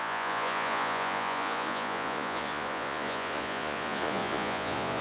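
Keikyu commuter train running on the track: a steady rushing noise of wheels on rail.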